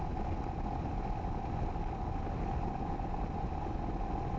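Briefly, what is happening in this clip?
Royal Enfield Himalayan motorcycle running steadily at cruising speed, with a constant rush of wind noise over the microphone and a steady mid-pitched hum.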